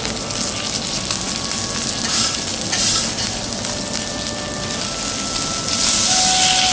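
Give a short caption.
Thick Akita beef steak sizzling in its own juices on a teppanyaki steel griddle.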